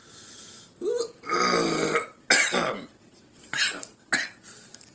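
A man burps loudly about one and a half seconds in, with heavy breaths around it, as he eats extra-spicy chicken ramen.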